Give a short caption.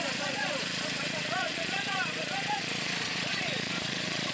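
Site machinery engine running steadily during a concrete slab pour, with workers' voices calling out over it.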